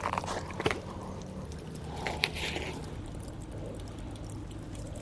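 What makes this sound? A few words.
zipper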